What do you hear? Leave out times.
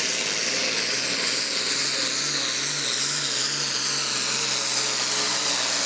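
Turbocharged International tractor's diesel engine running hard under load while pulling a sled. It holds a steady, loud note, with a high whine above it that slowly falls in pitch.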